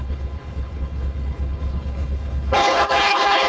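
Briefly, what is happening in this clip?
Diesel freight locomotives passing.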